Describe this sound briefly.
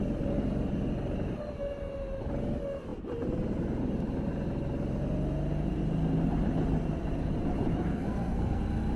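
Kart engine heard from the driver's seat at racing speed, its revs climbing along the straights and falling off into the corners.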